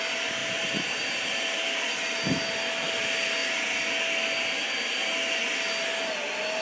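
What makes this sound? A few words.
paint sprayer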